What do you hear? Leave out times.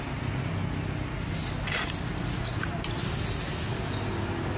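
Outdoor ambience with a steady, high, thin insect drone.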